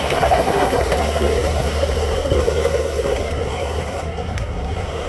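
Small children's go-kart's motor whining as the kart drives off, over a low rumble, fading as it moves away.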